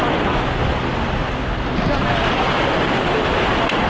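Small waves breaking and washing up a sandy shore, with wind buffeting the microphone. A single sharp click comes just before the end.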